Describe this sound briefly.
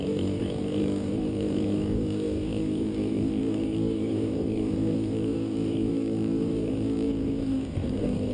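ATV engine running hard at fairly steady high revs as the quad is ridden fast over a dirt trail.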